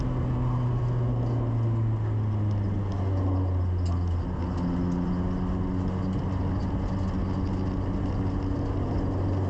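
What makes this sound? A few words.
race car engine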